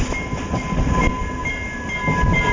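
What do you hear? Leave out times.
Passenger train running, heard from on board: rumble and clatter of the wheels on the rails.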